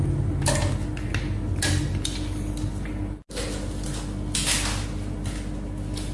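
Ice cubes knocked out of a plastic ice-cube tray dropping and clinking into a stainless-steel pot of water: several separate clinks over a steady low hum.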